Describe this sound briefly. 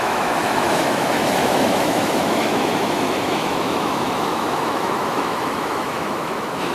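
Ocean surf breaking and washing up a sandy beach.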